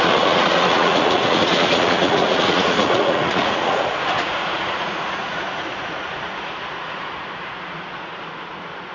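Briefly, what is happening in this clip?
Passenger train hauled by the class 01.5 steam locomotive 01 519 passing close by: the sound builds as it approaches, the coaches' wheels run past on the rails, and it fades as the train recedes.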